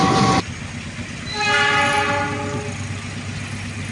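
A diesel locomotive passes close by with its horn sounding, cut off abruptly within the first second. A more distant locomotive horn then sounds a chord of several tones for about a second and a half, fading out over a low steady hum.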